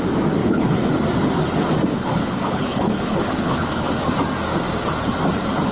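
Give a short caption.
Moving heritage steam train: carriage wheels clicking and rumbling steadily over rail joints.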